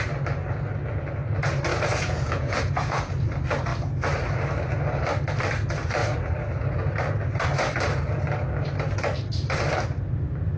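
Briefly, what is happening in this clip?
Plastic ball rolling around the circular channel of a Turbo Track cat toy, a steady rattle, with frequent sharp clicks and knocks as kittens bat at the ball.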